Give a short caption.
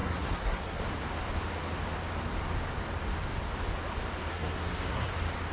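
Wind blowing across the microphone with a steady low rumble, over the continuous hiss of surf washing on the beach.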